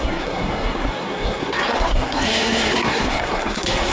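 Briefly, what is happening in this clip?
Steady rush of a shallow flowing river.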